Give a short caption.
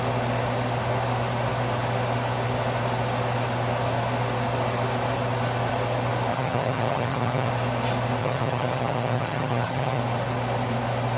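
A steady mechanical hum with a low drone and an even hiss, like a running fan, unchanging throughout. A few faint knife taps on a plastic cutting board as green chili peppers are sliced.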